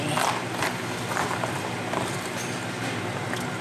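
Kitchen stovetop sounds from a stainless steel pot of soup heaped with water spinach: a few light taps and clicks in the first second and a half, over a steady low hum.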